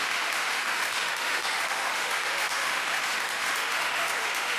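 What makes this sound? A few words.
applause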